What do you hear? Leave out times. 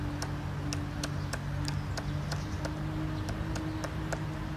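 Black woodpecker chiselling into a tree trunk.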